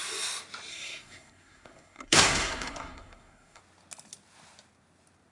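A heavy cell door bangs shut once about two seconds in, ringing out for about a second, after a brief rustle near the start; a few faint clicks follow.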